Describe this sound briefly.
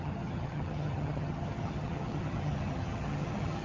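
Steady low rumble of road traffic and bus engines.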